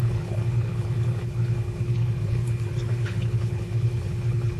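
Steady low electrical hum with a faint constant tone, and a few faint clicks of someone chewing crunchy mixed vegetables.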